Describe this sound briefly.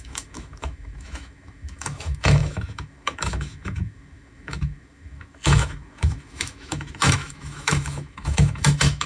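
Plastic keyboard trim of a Dell Latitude E7450 laptop being pried off with a flathead screwdriver.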